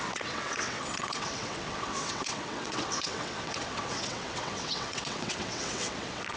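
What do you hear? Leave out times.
Irregular sharp taps and light scrapes on concrete as a kitten pounces and scrambles after a toy dangled on a string, against faint outdoor background with a few soft bird chirps.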